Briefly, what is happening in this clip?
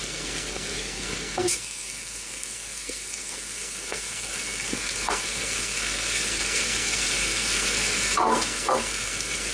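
Grated carrot, onion and beetroot frying in oil in a non-stick frying pan, sizzling as a wooden spatula stirs them, with a few sharp knocks.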